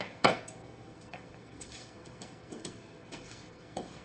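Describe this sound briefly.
Chef's knife scraping and knocking against a cutting board as chopped celery and onion are pushed off into a slow cooker: scattered sharp clicks.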